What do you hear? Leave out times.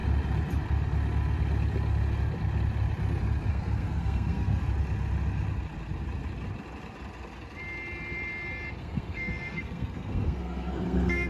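Hydra mobile crane's diesel engine running steadily while it lifts a dumper's tipping body.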